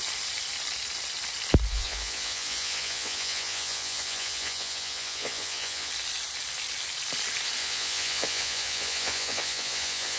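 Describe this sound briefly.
Fish pieces shallow-frying in hot oil in a frying pan, a steady sizzle, with light taps and scrapes of metal and wooden spatulas as the pieces are turned.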